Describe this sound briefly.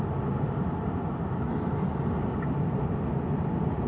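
Steady road and engine noise from a moving vehicle, even throughout, with a faint steady hum on top.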